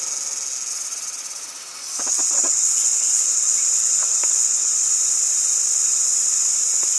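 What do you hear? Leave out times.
A forest insect chorus.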